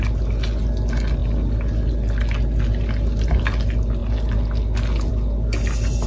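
Wooden spatula stirring leafy greens into hot broth in a stainless steel soup pot: wet sloshing and small irregular clicks and drips, over a steady low hum.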